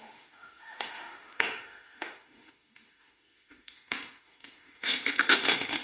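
Scissors cutting through plastic packing tape on a cardboard box, several short sharp snips and crackles. About four and a half seconds in comes a louder tearing stretch of about a second as the tape is pulled up off the cardboard.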